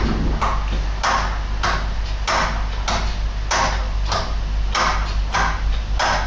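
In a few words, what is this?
clock escapement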